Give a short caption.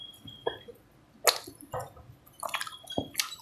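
Close wet eating sounds of a person chewing a mouthful of rice and fish curry: a long run of sharp, wet clicks and smacks from the mouth.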